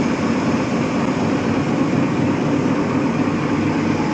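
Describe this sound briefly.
High-speed four-lane napkin paper folding machine running steadily.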